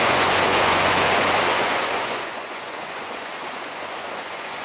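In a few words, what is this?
rain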